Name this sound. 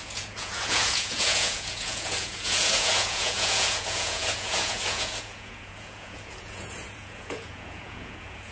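paper wrapping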